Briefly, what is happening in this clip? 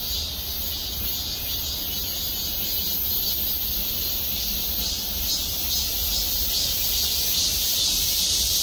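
Chorus of cicadas in the trees, a dense high-pitched buzz.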